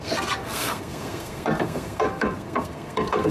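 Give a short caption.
Metal brake parts and hand tools being handled: bursts of sharp metallic clicks and clinks, each with a short ring, coming in three clusters with pauses between.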